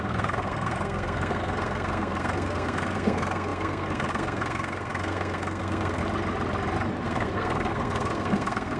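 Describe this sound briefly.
Farm tractor's diesel engine running steadily as the tractor drives along, heard from on board close to the engine.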